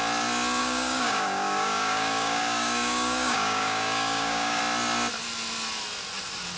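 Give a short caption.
Caterham R400 engine heard from the open cockpit at racing speed. It revs up hard several times, each rise in pitch cut by a quick upshift.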